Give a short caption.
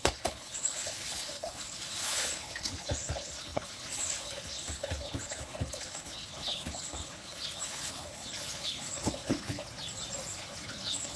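Hands patting and pressing down damp sand in a plastic utility tray, firming the sand mound that serves as the mould for a concrete bird bath. A run of soft, irregular pats and thumps.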